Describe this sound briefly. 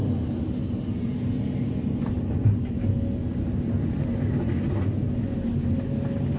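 Kobelco SK330-10 crawler excavator's diesel engine running steadily under working load, with a whine that rises and falls as the boom and bucket move. A few short knocks of rock against the steel bucket as it scoops broken rock and earth.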